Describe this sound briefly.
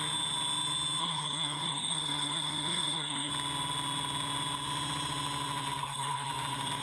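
Homebuilt drone's motors and propellers running steadily in flight, heard close up from the camera on board: a loud, even whine whose pitch wavers slightly.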